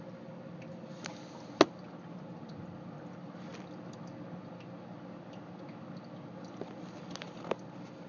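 Steady rain heard from indoors through a window, with a few sharp clicks, the loudest about two seconds in and a couple more near the end.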